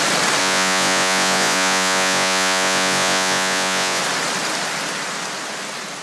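Steady, even hiss with no distinct events, fading out over the last two seconds or so.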